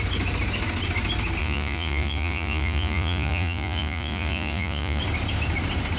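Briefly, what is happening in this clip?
Escorts Hydra 14 crane's diesel engine running steadily as the crane maneuvers.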